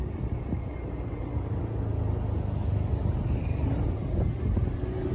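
Wind buffeting the microphone of a camera riding along a road in a moving vehicle, over a steady low road rumble.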